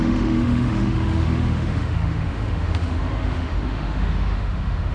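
Steady low rumble of street traffic, with an engine hum that fades away over the first couple of seconds. A single light click comes about three seconds in.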